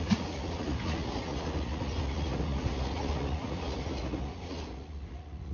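Container wagons of a long freight train rolling past at speed, a steady rumble of wheels on rail with the odd click over rail joints. The noise fades near the end as the last wagons pass.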